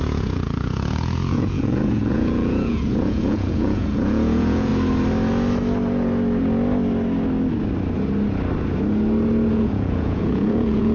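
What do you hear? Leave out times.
Can-Am Outlander ATV engine running under way.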